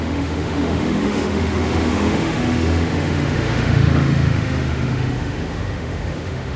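A motor vehicle's engine driving past on the street, growing louder to a peak about halfway through, then fading.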